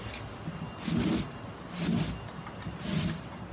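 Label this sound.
plastic board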